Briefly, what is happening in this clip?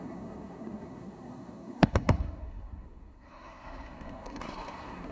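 Aerial fireworks in their closing barrage.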